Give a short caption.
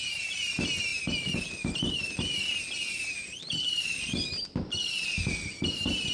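A ground fireworks cake firing shot after shot into the air: sharp launch pops and thumps in quick clusters, a few of them with a short rising whistle. A steady, fast, high chirping runs underneath throughout.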